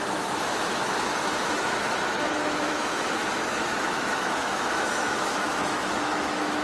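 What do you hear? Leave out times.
Heavy-duty face lathe and its electric drive motors running: a steady machine noise with a hum that fades in and out.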